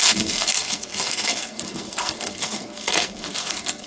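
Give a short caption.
Plastic packaging crinkling and crackling as a parcel is unwrapped by hand: a plastic mailer bag and bubble wrap rustle, with irregular sharp snaps and tearing of packing tape.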